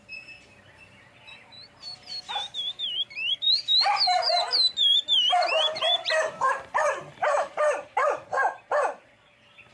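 A young curió (chestnut-bellied seed finch) whistling a quick run of high notes that glide up and down, while a dog barks over it, about two to three barks a second, stopping about eight and a half seconds in, with one more bark near the end.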